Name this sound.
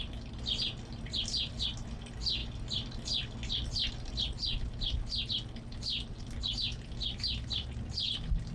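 finch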